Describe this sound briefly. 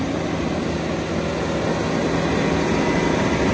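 Diesel engine of a Caterpillar PM-102K cold planer running steadily, a continuous mechanical drone.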